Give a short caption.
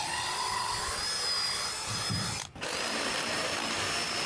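DeWalt cordless drill boring a hole into a wooden barn base.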